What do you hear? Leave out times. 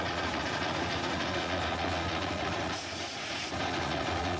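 Miniature 3/8-scale Case steam traction engine working hard under load on a pulling sled, its exhaust chuffing up the stack in a fast, steady stream.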